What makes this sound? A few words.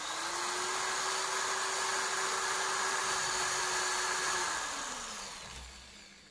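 electric drill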